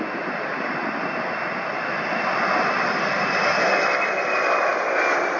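Boeing 767-200's twin jet engines at takeoff thrust as the airliner rolls, rotates and lifts off: a loud, steady roar that swells through the middle, with a high whine falling slightly in pitch as it passes.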